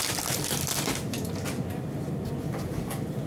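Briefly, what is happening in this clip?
Foil wrapper of a Panini Prizm basketball card pack crinkling as it is torn open by hand.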